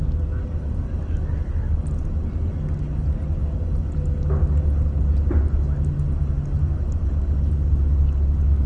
Sydney Olympic Park, NSW, Australia - By the pier
I came here with Environmental Scientist/Mosquito Specialist/Sound Artist Cameron Webb (aka Seaworthy) who normally works in this area who . And we did a little recording :)
Recorded with a pair of Usi's (Primo EM172's) into an Olmypus LS-5.
Silverwater NSW, Australia, 31 August 2015